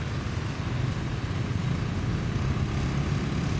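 Floodwater from the Ping River rushing across a street as a steady, even rush, with motorbike engines running through the water.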